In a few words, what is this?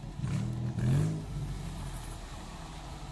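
car engine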